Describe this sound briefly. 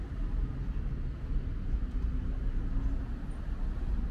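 Street traffic ambience.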